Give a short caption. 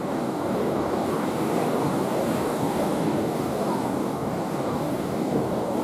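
Steady rush of ocean surf with some wind noise on the microphone.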